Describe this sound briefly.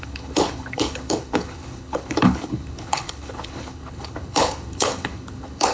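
Hands squishing, poking and stretching sticky slime, giving irregular wet clicks, crackles and pops.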